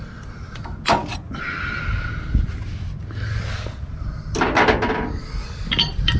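Scattered metallic clinks and knocks of hand tools being handled, with a heavy pipe wrench brought to the loader's hydraulic lift cylinder. A brief scrape comes about one and a half seconds in.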